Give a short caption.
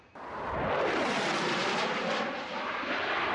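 Jet fighter roar sweeping past, its tone shifting as it goes by.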